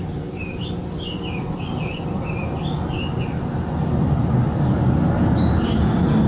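Songbird singing a quick run of short warbling chirps, then a few higher chirps about four and a half seconds in, over a low background rumble that grows louder near the end.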